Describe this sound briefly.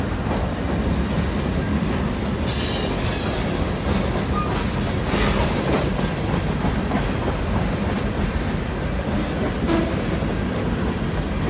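Freight train cars rolling past a level crossing, a steady low rumble of wheels on rail.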